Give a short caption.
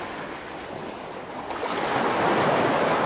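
Light waves washing onto a pebble beach.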